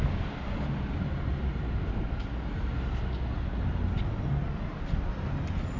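Steady road traffic: car and bus engines running past along a busy street, with a low rumble throughout and a few faint high squeaks near the end.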